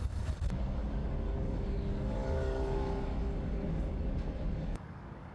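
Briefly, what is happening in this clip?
Turbocharged V6 of a Buick Grand National running at highway speed, heard from inside the cabin with heavy low road and wind noise.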